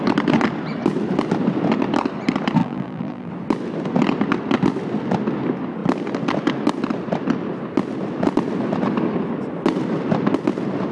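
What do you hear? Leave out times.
Fireworks display.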